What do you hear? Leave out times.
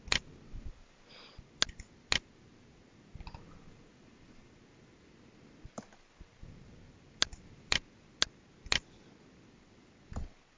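Computer mouse button clicking.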